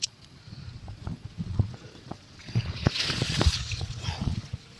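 A hooked giant snakehead (toman) splashing and thrashing in the water at the bank, loudest about three seconds in, with scattered knocks and rustles of handling in the grass.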